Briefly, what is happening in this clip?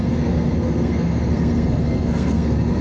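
Airliner cabin noise during the climb after takeoff: the jet engines and rushing air run steadily, with a constant low hum under the roar, heard from a window seat over the wing.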